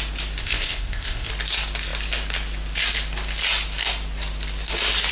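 Gift wrapping crinkling and rustling as a small package is unwrapped by hand, in short scattered crackles that get busier near the end.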